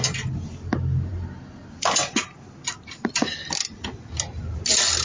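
Socket ratchet clicking in short irregular runs as a bolt holding the hybrid battery pack is undone, with louder rustling handling noise about two seconds in and again near the end.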